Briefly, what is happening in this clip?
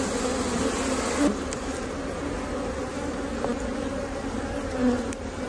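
Steady loud hum of an open honeybee colony, queenless and agitated: the bees are defensive and trying to sting.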